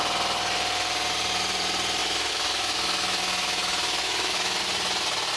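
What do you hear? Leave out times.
Hotpoint front-loading washing machine running loud with its drum spinning, a steady motor hum under heavy noise.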